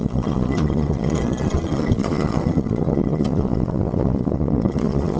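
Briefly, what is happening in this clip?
S&S Free Fly roller coaster train running along its steel track: a steady, loud rumble of wheels on rail.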